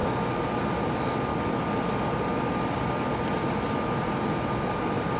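Hot air rework station blowing steadily through its nozzle onto the board: an even hiss with a thin steady whine. It is heating the solder to free the damaged touch digitizer FPC connector.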